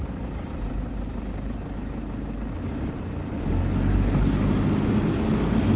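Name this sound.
car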